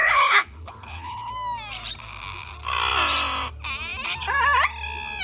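Yellow-naped amazon parrot calling: a string of squawks and gliding, whistle-like calls, with a harsher screech about two and a half seconds in and a long falling call that levels off near the end.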